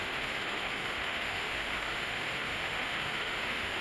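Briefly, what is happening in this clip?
Poulan two-stroke chainsaw running while its carburettor is being tuned. It starts high-revving.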